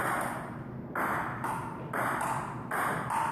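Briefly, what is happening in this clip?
Table tennis rally.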